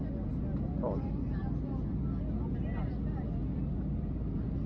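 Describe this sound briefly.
Steady low drone of a jet airliner's cabin in descent, engines and airflow.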